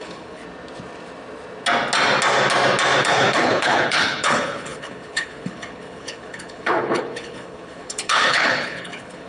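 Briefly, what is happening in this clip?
Metal clattering.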